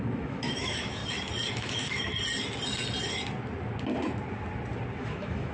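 A long steel spatula scraping and clinking against steel for about three seconds as oil is taken up to grease the tawa, then a single knock as it is set back in the steel oil bowl.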